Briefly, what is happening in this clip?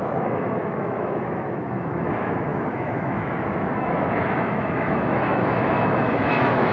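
Embraer ERJ-190 jet airliner climbing out overhead after takeoff, its two CF34 turbofans at climb power.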